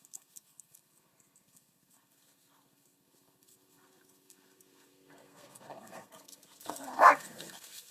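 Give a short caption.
Two Labradors play-fighting: a stream of short growls and grunts broken by a few sharp barks.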